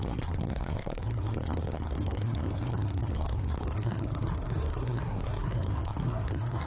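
Steady, loud wind rush and road noise on the microphone of a camera mounted on a moving road bike.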